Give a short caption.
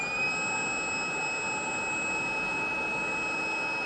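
Electric air inflator filling an air mattress.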